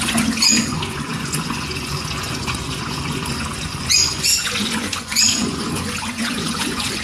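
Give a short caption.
Tap water running steadily into a ceramic wash basin.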